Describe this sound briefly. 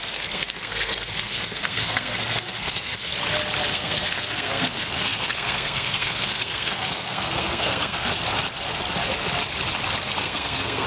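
Water from a small handmade model waterfall splashing steadily onto rock close to the microphone, a continuous hiss of falling water with a faint low hum underneath.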